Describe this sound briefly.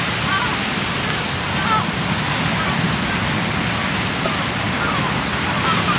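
Sea ambience: a steady wash of surf with many short chirping bird calls over it.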